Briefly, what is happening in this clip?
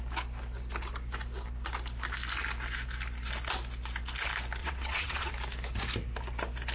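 Trading card box and its foil-wrapped packs being torn open and handled: irregular crinkling and tearing of wrapper plastic and foil, with a few sharper crackles, over a steady low hum.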